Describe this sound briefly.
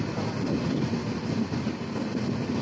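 Train running along the track, heard from inside a carriage by an open window: a steady rumble with wheel clatter.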